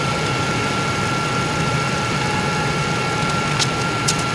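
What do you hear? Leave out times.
Bambu Lab A1 3D printer running a print: its motors whine in steady tones that jump between pitches as the print head moves, over a steady whir.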